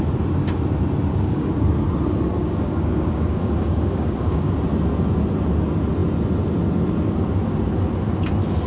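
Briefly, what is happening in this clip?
Steady low drone of an Airbus A320 in flight, heard inside its lavatory: engine and airflow noise.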